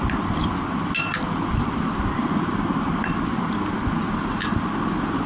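Serving spoon clinking against a serving bowl and a ceramic plate as curry is ladled out: about half a dozen short, light clinks, the loudest a quick pair a little over a second in.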